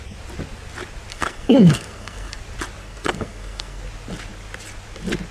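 Koi feed pellets coated in sticky medicine paste being stirred in a plastic bucket by hand and with a metal spoon: scattered crunching and clicking. About two seconds in, a loud short sound drops sharply in pitch.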